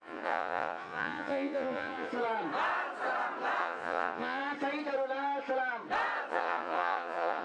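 A crowd of marching protesters shouting political slogans together, loud throughout. The sound cuts out for a moment just after the start, then the shouting resumes.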